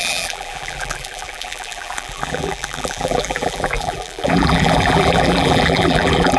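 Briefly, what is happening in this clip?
Scuba diver breathing through a regulator underwater.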